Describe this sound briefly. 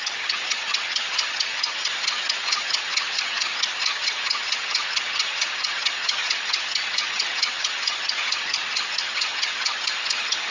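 Mechanical wind-up kitchen timer ticking as its clockwork runs down: a faint, quick, perfectly even tick-tock.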